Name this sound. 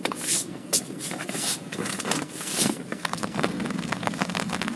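rain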